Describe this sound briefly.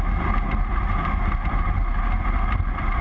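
Steady wind rush buffeting an action camera's microphone during a fast bicycle descent, with a deep, continuous rumble underneath from wind and tyres on asphalt.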